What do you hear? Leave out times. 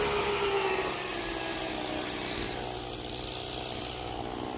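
Gasoline chainsaw cutting up wooden pallets.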